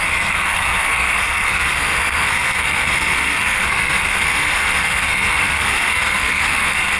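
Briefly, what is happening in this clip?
Steady rushing wind and road noise on the microphone of a moving camera, as when cycling at speed.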